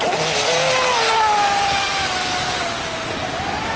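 Radio-controlled speedboat's motor whining at speed over the hiss of spray, cutting in abruptly just after the start; the pitch sinks slowly as it runs, then rises again near the end.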